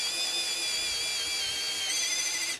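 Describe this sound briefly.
Cordless drill turning a long auger bit, boring a peg hole down through a roof purlin into the timber post beneath. It runs in three goes.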